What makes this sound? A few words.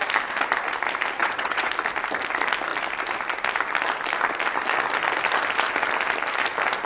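crowd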